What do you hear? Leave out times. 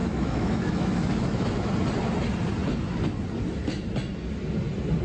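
An EF64 electric locomotive hauling a train of 205-series electric cars passes through the station at low speed.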